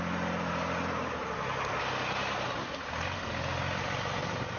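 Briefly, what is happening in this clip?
A heavy farm tractor engine drones at a steady high speed under load, pulling a bogged slurry tanker.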